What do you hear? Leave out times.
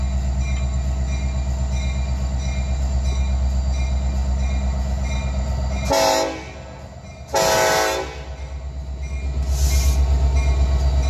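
Diesel locomotive engines rumbling at close range as a Ferromex EMD SD70ACe rolls past.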